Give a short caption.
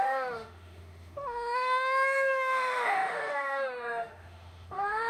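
Husky howling in three long, wavering cries with short pauses between them.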